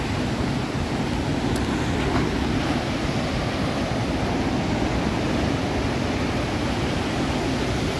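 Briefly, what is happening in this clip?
Ocean surf breaking against a rocky headland: a steady rush of waves, with wind rumbling on the microphone.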